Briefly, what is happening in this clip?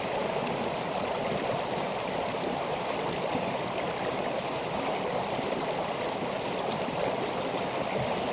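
Shallow winter stream of snowmelt water running steadily over rocks, an even, continuous rush of water with no breaks.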